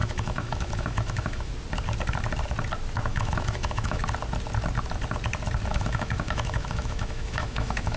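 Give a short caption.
Fast, continuous typing on a mechanical keyboard fitted with hybrid switches: Greetech lower housings, Aliaz stems, Outemu Sky tops and 78 g progressive springs, lubed on stems and tops. The keystrokes run together in a dense, even stream of clicks.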